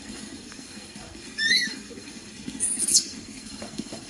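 Newborn baby monkey squeaking twice: a short high call about one and a half seconds in, then a higher squeak that falls sharply in pitch about three seconds in.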